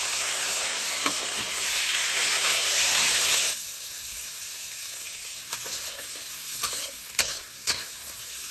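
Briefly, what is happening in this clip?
Fatty Chinese cured pork (larou) sizzling in hot oil in a wok while a spatula stirs and scrapes.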